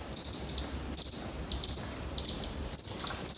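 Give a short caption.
Tropical forest ambience: a steady high-pitched insect hum.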